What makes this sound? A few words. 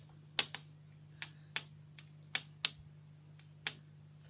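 cat toy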